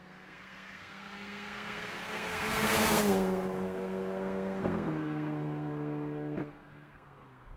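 2006 VW Passat B6 2.0T turbocharged four-cylinder with a 3-inch catless downpipe driving past close by, growing louder to a peak a little over a third of the way in, where its pitch drops as it passes. The engine note steps down twice as it pulls away, and at the second step it suddenly falls in loudness.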